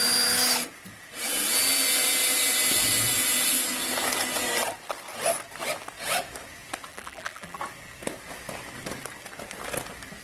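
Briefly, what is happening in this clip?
Cordless drill/drivers running as screws are driven into a wooden log wall.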